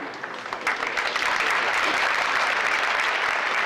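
Audience applauding in a concert hall, swelling and growing louder about a second in.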